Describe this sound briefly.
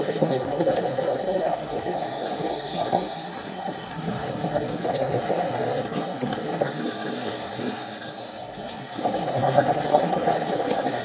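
Scuba regulator breathing heard underwater.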